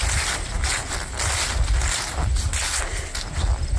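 Footsteps walking across grass scattered with dry leaves, a step roughly every half second, over a low steady rumble.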